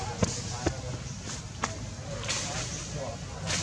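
Indistinct voices of people talking in the background, over a steady outdoor hiss, broken by several sharp clicks.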